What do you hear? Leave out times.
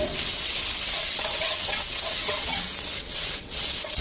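Fried rice sizzling in a hot iron wok while a metal spatula stirs and tosses it. There is a steady frying hiss, broken by scattered louder scrapes of the spatula against the pan.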